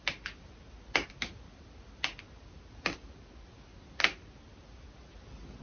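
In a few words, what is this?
clicks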